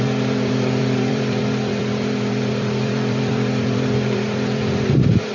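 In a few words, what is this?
machine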